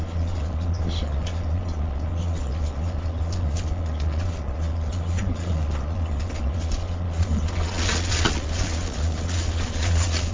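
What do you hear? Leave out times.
Clear plastic packaging being handled and pulled open.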